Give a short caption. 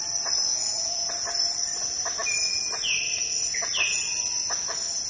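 Tropical rainforest ambience: a steady high-pitched insect drone.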